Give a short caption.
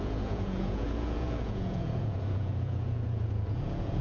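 Side-by-side UTV engine under way, heard from the vehicle itself.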